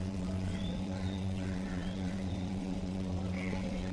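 A steady low mechanical hum with a few faint high chirps over it.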